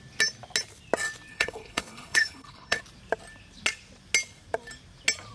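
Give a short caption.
Cleaver and kitchen knife chopping garlic and carrots on wooden chopping blocks.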